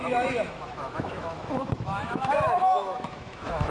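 Men's voices calling out, with a few short knocks between the calls.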